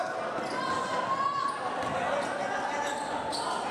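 Basketball being dribbled on an indoor court, with players and spectators calling out in the hall's echo.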